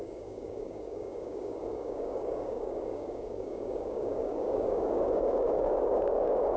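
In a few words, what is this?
noise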